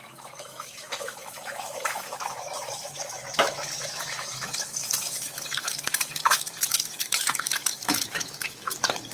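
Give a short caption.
Eggs frying in hot cooking oil in an aluminium frying pan.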